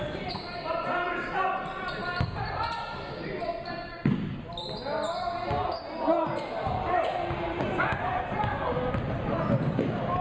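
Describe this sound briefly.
A basketball dribbled on a hardwood gym floor in repeated thuds, amid indistinct shouting and chatter from players and spectators in a large gym.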